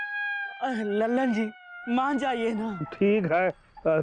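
A long, high-pitched held cry that slowly sinks in pitch, overlapped from about a second in by bursts of rapid, wavering vocal exclamations, 'arey arey arey'.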